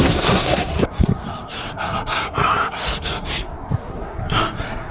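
A young man panting hard and out of breath, a quick run of short gasping breaths. His feet brush through dry grass in the first second.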